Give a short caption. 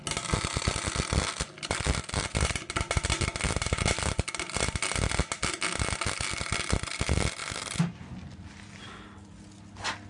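Electric arc welding crackling and sputtering as the spider gears inside a differential are welded solid.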